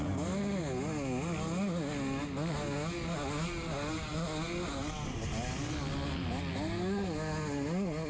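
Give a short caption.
2023 KTM 250SX single-cylinder two-stroke motocross engine revving hard, its pitch swinging up and down over and over as it runs against the rev limiter.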